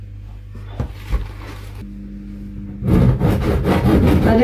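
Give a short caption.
A long knife sawing through a crusty loaf of bread on a wooden cutting board: quick back-and-forth rasping strokes through the crust.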